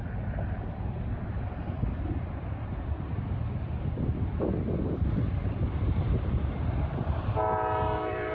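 Approaching freight train led by two CSX GE diesel locomotives, a steady low rumble, then the lead locomotive's air horn sounding one long chord about three-quarters of the way in, held for over two seconds.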